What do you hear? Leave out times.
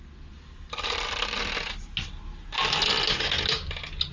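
Cats moving about on a vinyl closet floor.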